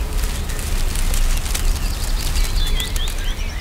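Outdoor field ambience: a steady low wind rumble with a scatter of faint clicks, and small birds chirping a few times near the end.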